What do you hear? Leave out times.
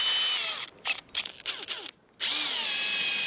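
18-volt cordless drill drilling out the stainless steel bolts of a mast deck ring.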